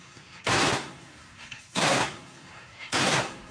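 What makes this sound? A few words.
machine gun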